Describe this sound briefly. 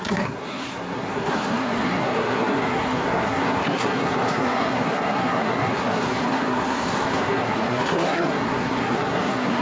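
Split hardwood logs knocking against the steel firebox of a smoker as they are loaded, a few sharp clunks spread over the stretch.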